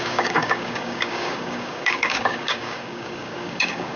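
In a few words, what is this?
metal tools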